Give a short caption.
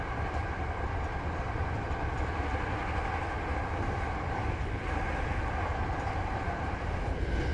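Hankyu 7000 series electric train running at a steady speed: a continuous rumble of wheels on rail with a faint steady hum over it.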